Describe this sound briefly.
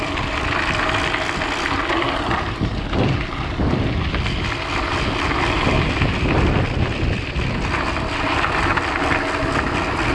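Vehicle driving along a rough dirt track.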